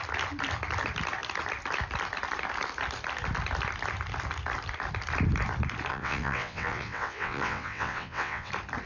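Audience applauding, with a dull low thump about five seconds in.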